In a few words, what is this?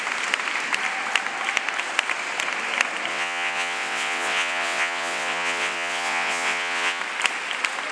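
applause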